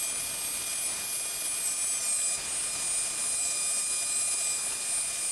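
Mini lathe running with a steady high motor whine while sandpaper is held against the spinning mild-steel taper, adding a steady hiss. The whine dips slightly in pitch about two seconds in.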